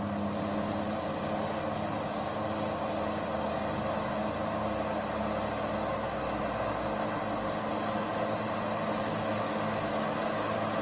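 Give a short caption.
Diesel engines of loaded Hino dump trucks pulling up a long grade: a steady drone that grows slowly louder as the lead truck approaches, with a thin high whine over it that strengthens later on.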